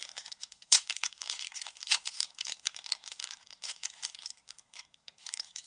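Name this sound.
card pack wrapper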